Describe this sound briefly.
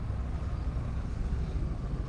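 Street ambience: a steady rumble of road traffic, with faint voices of passers-by.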